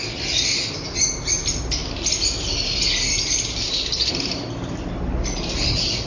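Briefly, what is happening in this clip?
A flock of caged lovebirds chattering in high, shrill chirps.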